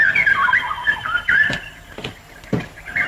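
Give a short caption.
Film soundtrack hiss.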